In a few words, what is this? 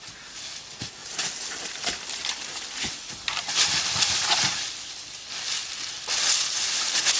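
rustling leaves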